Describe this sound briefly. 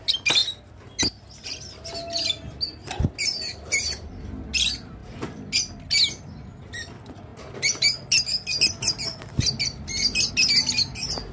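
Rosy-faced lovebirds chattering: rapid, shrill chirps and squawks in quick runs, with a few brief pauses.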